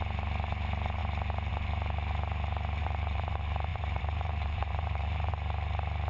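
Motorbike riding at a steady cruising speed: the engine runs evenly under a constant deep rumble and rush of wind on the mounted camera.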